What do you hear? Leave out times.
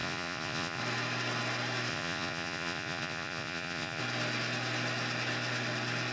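Helicopter engine and rotor heard from inside the cabin: a wavering hum that climbs in pitch.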